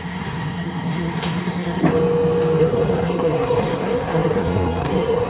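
CNY E960 computerised embroidery machine stitching out a design: a steady whirring run of the motor and needle bar as the embroidery unit moves the hoop, with a few light ticks.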